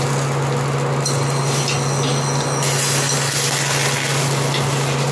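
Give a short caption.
Stuffed green chillies being laid by hand into a stainless steel pan, with scattered light knocks and clicks against the metal over a soft sizzle of spices roasting. Under it runs the steady hum of an induction cooktop.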